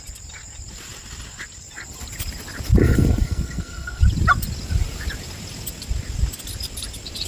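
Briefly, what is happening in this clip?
Indian peafowl calling: a few short calls.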